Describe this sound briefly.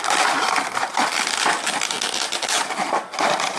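Clear plastic blister pack being fingered and picked at, giving irregular crinkling and crackling.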